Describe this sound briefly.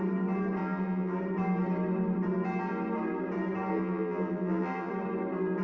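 Full peal of four steel church bells, cast by Böhler of Kapfenberg in 1922 and tuned E♭, F, G and B♭, all ringing together.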